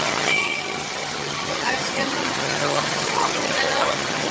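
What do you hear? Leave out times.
Street sound: traffic running and indistinct voices.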